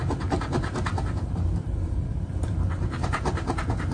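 A coin scratching the coating off a paper scratch-off lottery ticket in quick back-and-forth strokes, in two runs: one about a second in and a longer one near the end.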